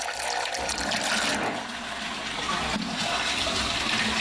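Watery paper pulp sloshing and swirling in a steel container, splashy and busiest for the first second and a half, then a steadier rush of liquid.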